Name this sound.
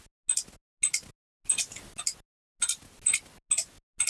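ticking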